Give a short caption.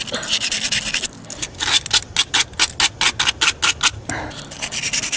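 Abrasive cloth scrubbing the inside of a copper union fitting in quick scratchy back-and-forth strokes, cleaning the copper ahead of flux and solder.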